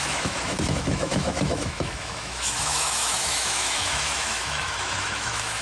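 Spaghetti, chicken and vegetables sizzling on high heat in a nonstick pan as they are stir-fried and tossed with a spatula. About half a second in comes a quick run of knocks and scrapes of the spatula against the pan, then a steady sizzle.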